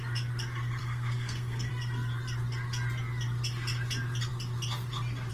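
Siamese cats and kittens giving soft mews, with light irregular clicking, over a steady low hum.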